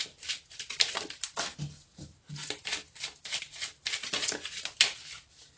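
A deck of oracle cards being shuffled by hand: a dense, irregular run of papery clicks and flicks from the cards.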